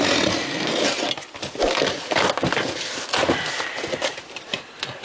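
A knife blade drawn along packing tape on a cardboard box, slitting it open: a scratchy scraping at first, then several separate sharp taps and knocks on the cardboard.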